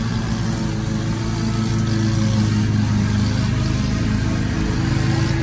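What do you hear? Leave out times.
Ferris Z1 36-inch stand-on mower's engine running steadily under mowing load, a constant low drone.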